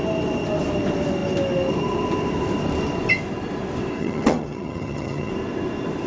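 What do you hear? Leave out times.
Interior sound of an R142A subway car braking into a station: wheel and rail noise under the motors' whine, which slides down in pitch as the train slows.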